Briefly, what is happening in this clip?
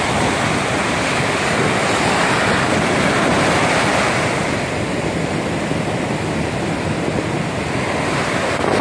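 Heavy surf breaking and washing up a sandy beach in a continuous rush, with wind buffeting the microphone.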